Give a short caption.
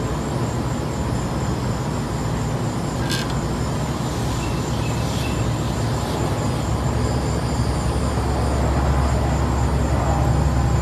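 Insects chirping: a steady, high, evenly pulsing trill.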